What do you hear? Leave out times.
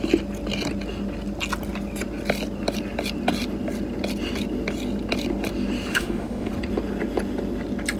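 A person eating white rice with chopsticks: chewing and small mouth sounds, with scattered light clicks of the chopsticks against the bowl over a faint steady hum.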